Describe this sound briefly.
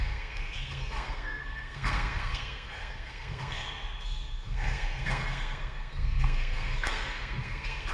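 Squash rally: the ball smacking off rackets and walls at an irregular pace, with feet thudding and shoes squeaking on the wooden court floor, all echoing in the enclosed court.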